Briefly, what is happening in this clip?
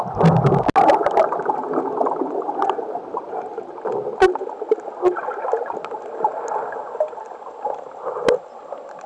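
Muffled underwater water noise heard through a camera's waterproof housing as a diver swims with a speargun.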